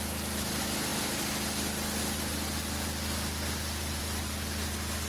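Foaming wake water rushing past a large wooden-decked Amazon passenger riverboat, over the boat's steady low engine hum.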